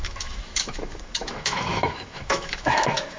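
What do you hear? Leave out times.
Old clay roof tiles and loose rubble being worked free by hand: irregular clinks, knocks and short scrapes of fired clay against stone and mortar.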